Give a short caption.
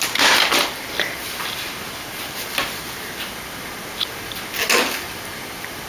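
A toddler's hands knocking and rummaging in an open dresser drawer: scattered taps, knocks and rustles of the drawer and the clothes in it.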